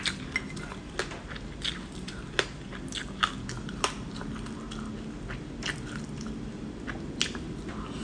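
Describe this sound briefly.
Close-up chewing and crunching of mouthfuls of black sesame seeds, a run of many small sharp crackles.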